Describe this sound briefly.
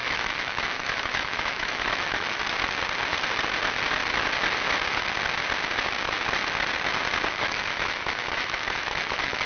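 Large banquet audience applauding.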